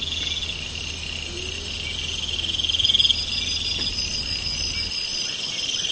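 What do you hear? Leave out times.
Night insects, crickets, chirping.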